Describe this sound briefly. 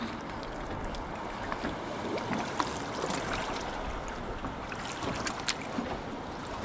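Sea water lapping against a small boat's hull, with light wind and a few short sharp knocks.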